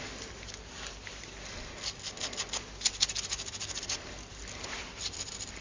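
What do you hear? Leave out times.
A small stiff-bristled hand brush scrubbing a small plastic drill part clean, in quick scratchy strokes that come in three bursts.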